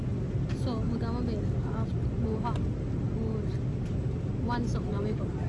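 Steady low rumble of an airliner cabin, with a person's voice talking over it in short phrases.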